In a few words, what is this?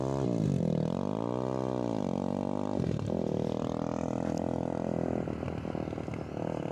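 motorcycle exhaust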